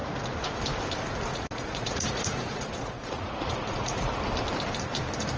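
Recorded rain dripping on a porch: many separate drops fall at random against a steady rain hiss, layered and spread around in space. The sound cuts out for an instant twice, about one and a half seconds in and near the end.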